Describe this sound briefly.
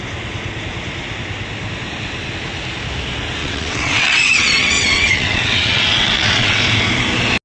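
Road and construction-site noise.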